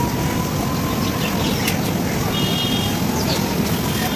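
Steady outdoor background noise with a few faint bird chirps, once past the middle and again near the end.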